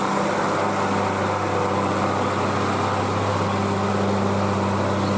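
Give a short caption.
Heavy diesel truck engines pulling uphill in a steady, unchanging drone, with other road traffic passing.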